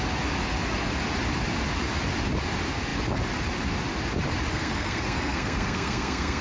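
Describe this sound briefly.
Victoria Falls, a very large waterfall, making a steady, loud rushing roar of falling water.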